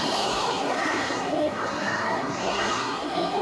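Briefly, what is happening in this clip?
A class of young children singing together in unison, their voices holding and gliding between notes.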